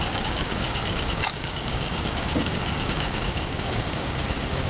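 Spinning reel being cranked to retrieve line: a rapid, even mechanical ticking of the reel's gears, with one sharp click about one and a half seconds in. A low steady rumble runs underneath.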